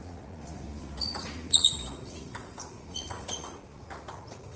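Table tennis rally: a celluloid/plastic ball is clicking off the paddles and the table in a string of sharp, ringing taps at uneven spacing. The loudest tap comes about one and a half seconds in. A low steady hum runs underneath.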